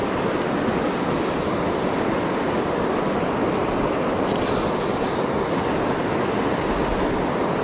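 Steady rushing of a river's flowing water, an even hiss that holds at one level throughout.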